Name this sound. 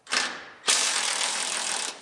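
impact wrench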